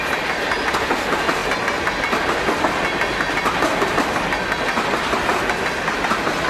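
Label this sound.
freight train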